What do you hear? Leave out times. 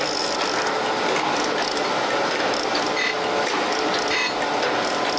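Landis surface grinder running, its wheel grinding the tops of camel-back straight-edge castings in a heavier roughing cut as the table strokes back and forth: a steady hum with a gritty, ticking grinding noise throughout.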